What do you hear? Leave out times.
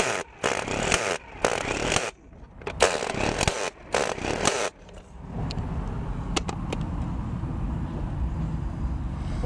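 A 12-volt corded impact wrench running in about ten short, loud bursts as it runs a lug nut back onto a wheel stud.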